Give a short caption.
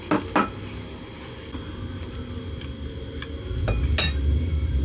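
Metal spoon clinking and scraping against a ceramic bowl in scattered sharp taps.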